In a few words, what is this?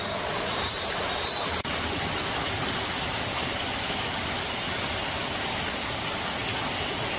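stream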